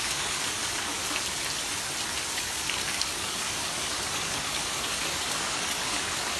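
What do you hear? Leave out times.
Steady rain falling on a flooded street and paving, a dense even hiss of drops on water and pavement.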